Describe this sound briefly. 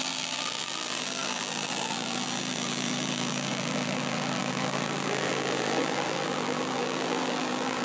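Handheld grinder running steadily with a continuous motor whine, its disc grinding the bevel on a marble slab's edge.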